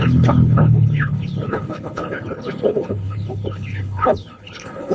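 Chickens clucking: many short, quick calls overlapping, one louder call about four seconds in.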